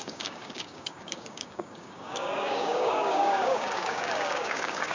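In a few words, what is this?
golf shot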